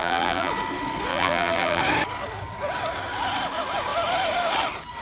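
Axial SCX10 RC crawler's small electric motor and gearbox whining, the pitch rising and falling with the throttle as it crawls over rocks. The sound changes abruptly about two seconds in.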